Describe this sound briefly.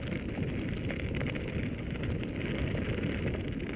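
Mountain bike descending fast on a dirt road: wind rushing over the microphone and tyres rolling on grit, with scattered rattles and knocks from the bike over bumps.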